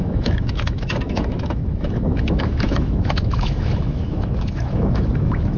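Wind rumbling on the microphone over water lapping and slapping against a kayak, with a hooked fish splashing at the surface as it is reeled in: many short sharp splashes and ticks.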